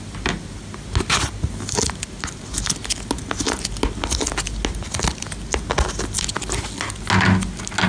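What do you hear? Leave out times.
Soft clay and slime being pressed and pulled apart in the fingers, with sticky crackles and small pops at irregular intervals.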